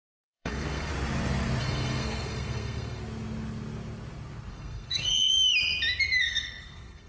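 A high-pitched whistle-like call about four and a half seconds in: a held note, then a few short notes stepping down in pitch, over a steady background hiss and hum.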